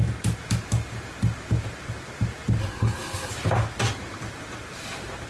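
Soft low thumps, about two or three a second, some with light clicks, that stop about four seconds in: hands handling a glue tube and paper pieces on a desk.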